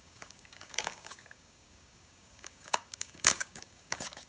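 A cardboard toy box with a clear plastic window being handled and turned over in the hands: short crinkling and scraping noises, one cluster about a second in and a busier run in the last two seconds.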